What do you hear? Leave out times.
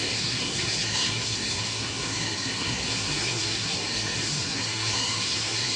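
Steady, loud machinery noise in a metal fabrication shop: an unbroken drone and hiss with no distinct strikes.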